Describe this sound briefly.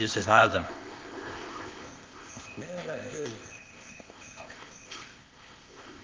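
Dairy cows mooing several times.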